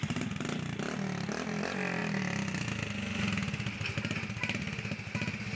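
Honda Future 125's single-cylinder four-stroke engine running through a freshly fitted aftermarket performance exhaust with its silencer insert still in place. It is revved up and down a few times in the first couple of seconds, then runs on at a steadier, lower speed with a quick, even exhaust beat.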